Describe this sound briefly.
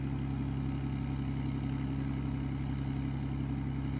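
Atlas Copco XA 420 portable diesel air compressor running steadily, a constant low engine drone that does not change in pitch or level.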